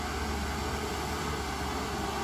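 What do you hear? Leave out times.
Trucks driving past with diesel engines running, and a truck horn sounding.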